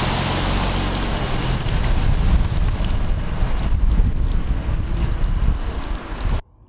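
Toyota 86 driving away on a wet road, its engine heard under heavy wind buffeting on the microphone as a loud, even rush with a deep rumble. The sound cuts off abruptly near the end.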